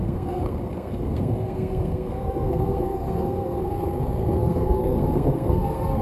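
Wind rush and rolling noise of a faired bicycle riding along a paved trail, picked up by a handlebar-mounted camera, with a steady whining hum that slowly rises in pitch and gets louder.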